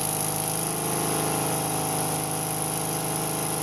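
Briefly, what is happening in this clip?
Arc welding.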